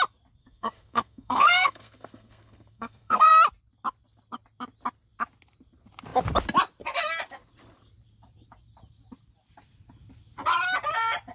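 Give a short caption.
Hen's egg-laying cackle.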